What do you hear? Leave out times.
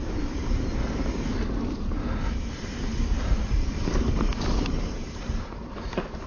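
Mountain bike ridden along a dirt trail, heard from a rider-mounted action camera: tyres rolling on the ground and the bike rattling with scattered clicks, over a constant rumble of wind on the microphone.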